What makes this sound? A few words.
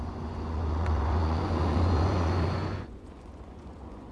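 horse hooves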